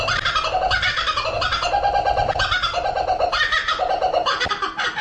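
Laughing kookaburra giving its laughing call: a loud, fast, unbroken run of repeated notes.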